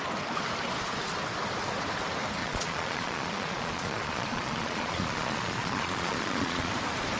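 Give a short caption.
Small mountain stream running over rocks between snow and ice banks, a steady rush of water that grows gradually louder.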